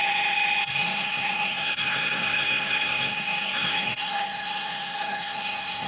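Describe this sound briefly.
Dremel rotary tool running at high speed with a steady high-pitched whine while its bit engraves a design into a small disc.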